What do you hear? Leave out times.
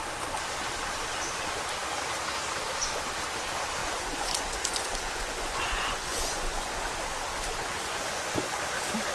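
Shallow forest stream flowing steadily, with a few faint ticks and taps over it.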